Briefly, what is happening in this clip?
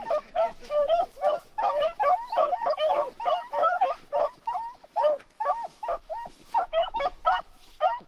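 A pack of beagles giving tongue on a rabbit track.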